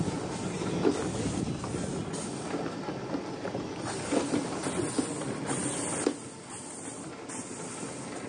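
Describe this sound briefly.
7¼-inch gauge miniature train rolling past on the rails, with steam hissing from a live-steam locomotive.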